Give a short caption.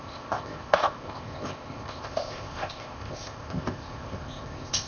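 Handling noise: a dozen or so scattered knocks and clicks as a hinged card box is closed, set down and moved on a padded table and cards are handled, over a faint steady hum.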